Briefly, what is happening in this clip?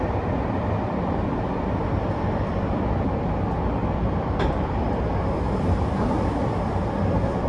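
Running noise of a Tobu 50000-series electric train heard from inside the car in a subway tunnel: a steady rumble of wheels and running gear.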